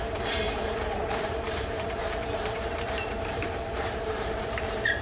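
Steady hum of running workshop machinery, with a few sharp metal clinks as a steel workpiece is fitted and clamped into a stopped lathe's chuck.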